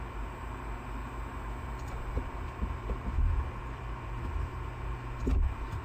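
Steady low hum with faint hiss, broken by a few dull thumps, the loudest about five and a half seconds in.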